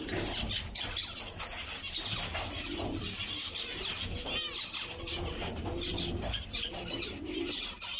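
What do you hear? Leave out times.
A flock of zebra finches calling constantly while feeding, with many overlapping short, high chirps and beeps. A lower, repeated call runs underneath.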